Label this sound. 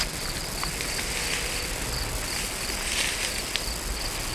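footsteps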